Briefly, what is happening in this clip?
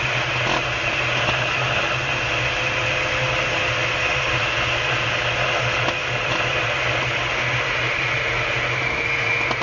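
Steady rush of airflow around the canopy of a DG-1001 two-seat glider gliding down on its landing approach, with a thin steady whistle over the hiss.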